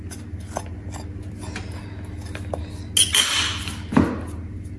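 A table knife clinks and scrapes against crockery while butter is spread on a boiled whole cauliflower, with a few light ticks, then a sharp clink about three seconds in followed by a short scrape and a smaller knock, over a steady low hum.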